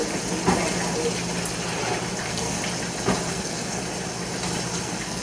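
Steady watery swishing with a low hum underneath, and two light knocks about a second and three seconds in.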